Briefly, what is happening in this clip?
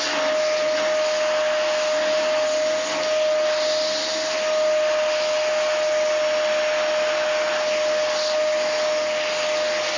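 Vacuum cleaner switched on and running.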